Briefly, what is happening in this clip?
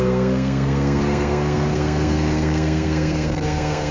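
Outboard motor of a small fishing boat running at low speed.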